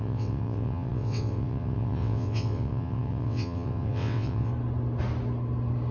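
Haircutting scissors snipping through wet hair: about five sharp snips, roughly a second apart, over a steady low hum.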